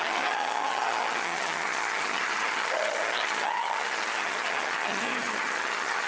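Audience applauding steadily, with a few voices calling out over the clapping.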